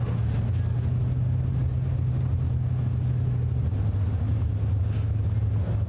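A pack of dirt late model race cars with crate V8 engines running together in a deep, steady drone. The pitch drops slightly about four seconds in.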